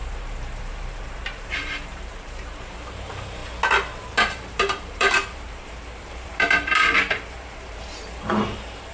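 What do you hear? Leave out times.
Laing simmering and sizzling faintly and steadily in coconut milk in an aluminium wok.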